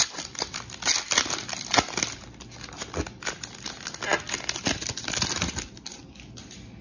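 A foil trading-card pack wrapper being torn open and crinkled by hand, a dense run of crackles that dies away about five and a half seconds in.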